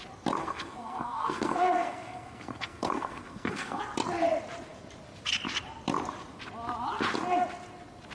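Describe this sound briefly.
Tennis rally.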